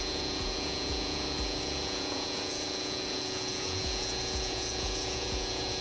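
Daewoo DAX65-100 1600 W electric high-pressure washer running steadily, its motor and pump whirring while the jet of water hisses against a car wheel.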